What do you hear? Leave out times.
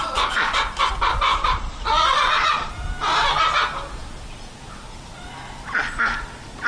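A flock of Indian Runner ducks quacking over and over.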